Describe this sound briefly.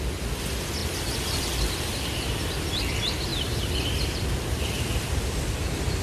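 Outdoor ambience.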